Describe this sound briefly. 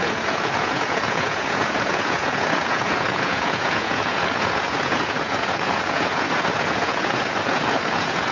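Heavy monsoon rain falling steadily: a dense, even hiss with no breaks.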